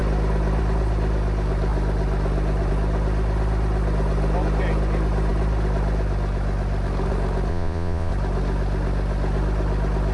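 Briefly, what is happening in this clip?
Diesel engine of a 1997 John Deere 648G log skidder running steadily while the machine is driven, heard from inside the cab.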